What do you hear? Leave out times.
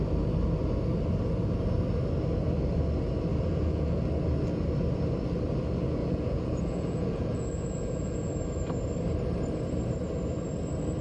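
Cessna 208B Grand Caravan's PT6A turboprop engine and propeller running steadily at low power, heard inside the cabin as an even drone.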